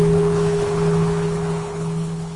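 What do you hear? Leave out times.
The long, fading hum of an 820 kg church bell tuned to F3, cast in 1515. It is a few steady pure tones.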